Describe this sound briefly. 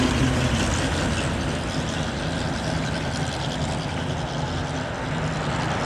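Road traffic.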